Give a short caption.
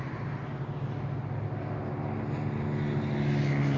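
Boeing 737 airliner on final approach passing low overhead.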